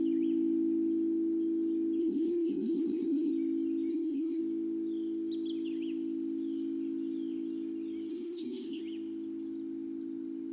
Recorded with a Marantz PMD661 and a pair of DPA 4060s